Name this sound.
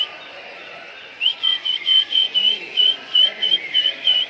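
whistling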